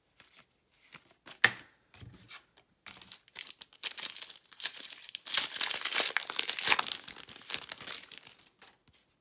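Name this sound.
card pack wrapper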